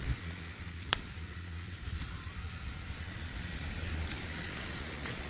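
Small open fire of dry grass and palm leaves burning with crabs roasting in it, crackling, with one sharp pop about half a second in and a few fainter ones near the end, over a steady low rumble.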